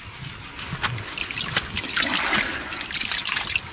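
Muddy water trickling and dripping as a rusted steel helmet packed with mud is lifted out of a waterlogged pit, with irregular small wet splats and clicks.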